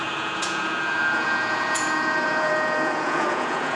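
Lodge & Shipley 21 x 98 engine lathe's geared headstock running up to its top spindle speed of 500 RPM. It is a steady mechanical hum with several gear-whine tones that grow louder about a second in, and a sharp click about two seconds in. The headstock runs quiet, a sign of a sound gear train.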